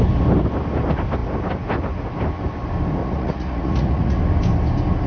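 Steady low rumble of a boat's engine running, heard from on board, with short clicks and wind noise on top.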